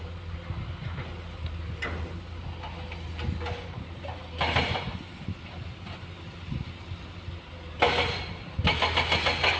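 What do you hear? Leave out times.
Diesel dump truck engine running steadily.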